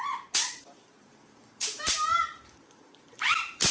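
Throw-down bang snaps (party poppers) cracking on a stone floor: three sharp cracks about a second and a half apart, with short voice sounds around each one.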